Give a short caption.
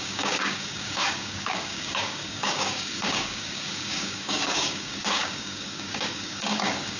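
Food sizzling in a pan with a steady hiss.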